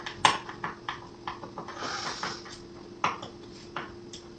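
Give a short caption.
Irregular light clicks and knocks of nightstand panels and screws being handled during assembly.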